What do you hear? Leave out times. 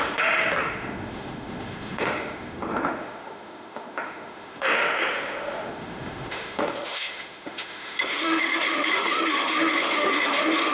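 A few scattered knocks and clinks as the steel hammer head is handled in the vise.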